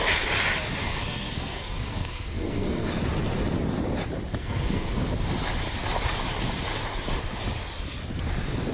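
Skis turning down grooved spring corn snow, the edges scraping and hissing in swells that rise and ease with each turn. Wind rushes over the microphone throughout.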